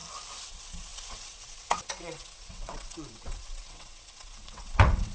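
A wooden spatula stirring and scraping through sauce-coated shredded dried pollock in a nonstick frying pan, with a sharp click about two seconds in. A loud knock near the end.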